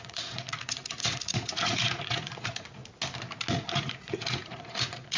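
Hard plastic parts of a DX Go-Buster Oh combining robot toy clicking and clattering as they are handled and pressed together, an irregular run of small sharp clicks.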